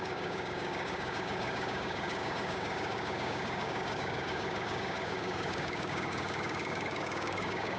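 Tractor engine running steadily at idle, an even rapid pulsing.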